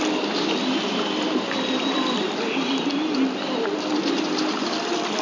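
Shallow sea water lapping and trickling against a rocky sea wall, a steady wash of water sound.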